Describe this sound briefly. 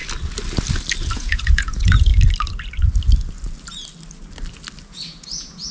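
Water dripping and splashing from a dip net full of waterweed.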